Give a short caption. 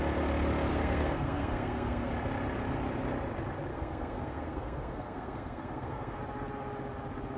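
Yamaha Serow 225's air-cooled single-cylinder four-stroke engine and exhaust while riding. The engine note falls slowly and quietens as the bike slows.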